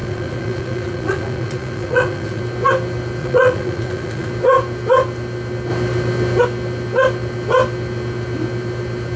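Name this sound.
dog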